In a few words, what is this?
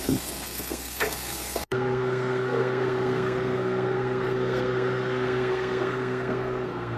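grill sizzle, boat motor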